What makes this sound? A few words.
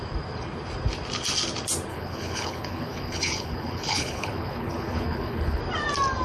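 cat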